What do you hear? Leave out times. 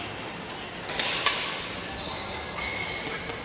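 Badminton rackets striking shuttlecocks on several courts at once, giving sharp irregular cracks.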